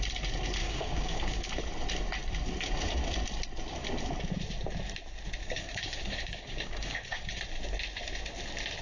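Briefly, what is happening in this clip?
Underwater sound picked up through an action camera's waterproof housing.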